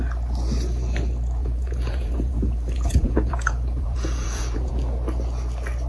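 A man chewing a bite of sauced barbecue chicken patty: faint mouth sounds and small clicks, a little sharper around the middle. A brief rustle of fabric brushing the phone's microphone comes about four seconds in.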